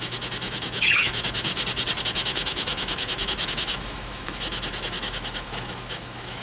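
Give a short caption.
Colorless blender pencil rubbing over layered colored pencil on paper in quick small strokes and circles, blending the colours together.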